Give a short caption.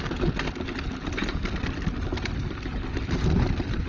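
Steady rumbling noise on the microphone, like wind buffeting, with scattered knocks and rattles throughout.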